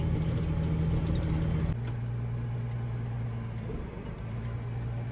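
Case IH Magnum tractor's diesel engine running steadily, heard from inside the cab. Its pitch drops abruptly about one and a half seconds in, then holds steady.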